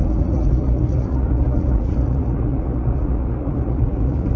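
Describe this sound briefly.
Steady drone of a car driving at highway speed, engine and tyres on a snow-covered road, heard from inside the cabin through a dashcam microphone.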